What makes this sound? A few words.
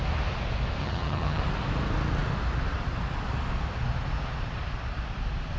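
jet engine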